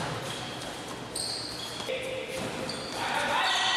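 Volleyball rally in a gym: the ball is hit sharply right at the start and again about halfway through, amid players' shouts, all echoing in the large hall.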